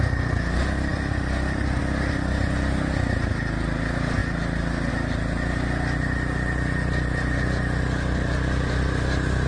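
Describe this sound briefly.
A DuroMax 212cc single-cylinder four-stroke engine running under load on a lawn-tractor go-kart, close by, as the kart drives through tall grass. The note holds mostly steady.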